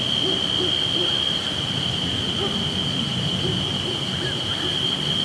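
Steady, unbroken chorus of night insects, one high shrill pitch. Faint, short low calls repeat a few times a second underneath.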